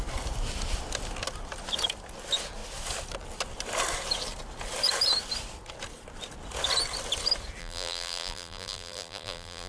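Tracks and blade of a Bruder CAT toy bulldozer pushed by hand through wet sand: a rattly mechanical clatter with scraping, rising in surges about every second or two as the blade shoves the sand.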